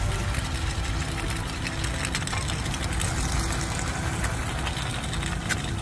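Small DC electric motor of a home-made craft-stick and soda-can toy tricycle running steadily as the toy drives itself across concrete.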